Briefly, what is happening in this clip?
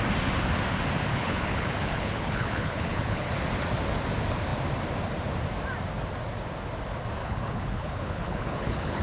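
Small ocean surf breaking and washing up on a sandy beach.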